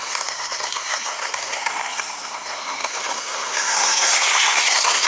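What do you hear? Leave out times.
Toy-grade RC off-road buggy driving on loose gravel.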